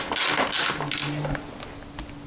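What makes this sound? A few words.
ratchet wrench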